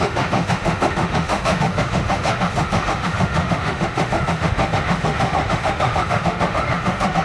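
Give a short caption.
Norwegian Railways Class 21C steam locomotive No.376 passing under steam, its exhaust beating fast and steady.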